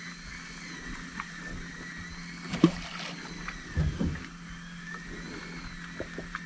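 Sounds aboard a small fishing boat on calm water: a steady low hum with a faint wavering whine over it, and scattered knocks. The sharpest knock comes about two and a half seconds in, with a duller thump a second later.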